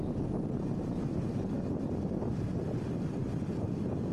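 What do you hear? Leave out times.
Steady rushing road and wind noise from a moving vehicle.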